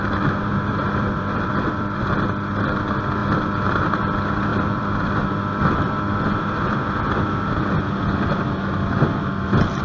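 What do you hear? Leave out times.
20 HP Mercury four-stroke outboard running at a steady speed, driving a 14-foot jon boat along.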